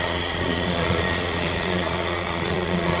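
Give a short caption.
Triple-expansion stationary steam pumping engine turning over on compressed air instead of steam, running steadily with an even mechanical noise from its moving parts.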